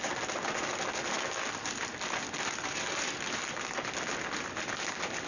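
Chicken pieces being shaken in a plastic bag of flour to coat them: a dense, steady rustle and crinkle of plastic with a few sharper crackles.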